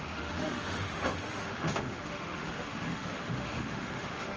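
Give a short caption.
Backhoe loader's diesel engine running steadily as the machine drives over soft ground.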